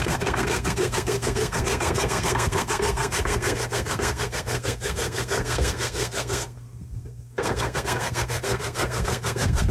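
A carrot being grated on a plastic box grater with metal blades: rapid, even scraping strokes, about five a second, with a short pause about six seconds in before the grating resumes.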